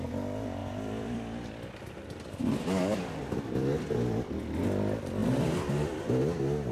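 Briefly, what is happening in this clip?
Enduro motorcycle engine revved hard in repeated bursts, its pitch rising and falling with the throttle as the bike works along a slippery grass slope.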